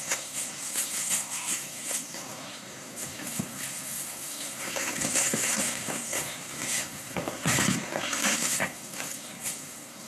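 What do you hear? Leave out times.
Kitten playing with a wand toy on a leather armchair: soft, irregular rustling and scuffing with scattered clicks, and a few louder knocks.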